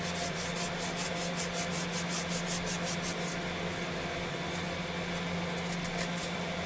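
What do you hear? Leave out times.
Hands crumbling caked lumps of baking soda and rubbing the powder between the fingers: a continuous soft crunching and rubbing.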